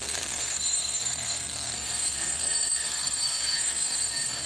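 Mechanical alarm clocks ringing continuously, a steady high-pitched jangle, over the low rumble of a city bus's engine heard from inside the bus.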